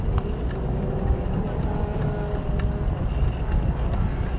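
Wind buffeting the microphone of a moving bike, a steady low rumble, with a faint steady engine drone and a few light ticks underneath.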